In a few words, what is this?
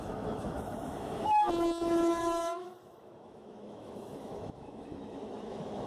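train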